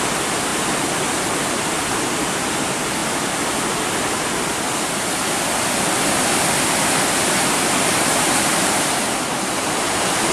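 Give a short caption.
Floodwater rushing through granite boulders, a creek swollen by heavy rain, making a steady rush of rapids and whitewater.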